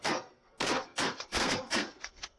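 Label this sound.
shotgun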